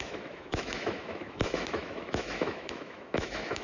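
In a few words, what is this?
fireworks cake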